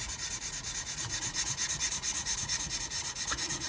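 The broad brush tip of a Stampin' Blends alcohol marker rubbing over card stock in faint, quick repeated colouring strokes.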